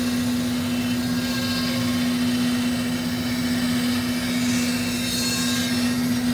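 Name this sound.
band saw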